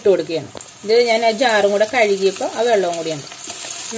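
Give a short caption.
Sliced shallots and green chillies sizzling in coconut oil in a clay pot, with a steel spoon stirring and clicking against the pot now and then as ground spice powder is stirred in.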